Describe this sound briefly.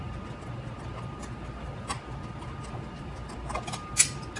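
Small scattered clicks and taps of a hand screwdriver backing screws out of a laptop's plastic bottom case, and of the screws being handled.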